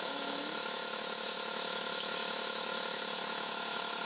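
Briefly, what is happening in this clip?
Air compressor running steadily, feeding air through the spark plug port to hold the engine's valve up while the valve stem seal is changed.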